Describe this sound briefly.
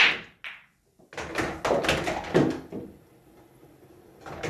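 Nine-ball break shot on a pool table.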